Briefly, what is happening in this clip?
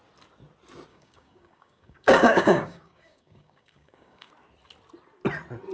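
A goat bleating several times.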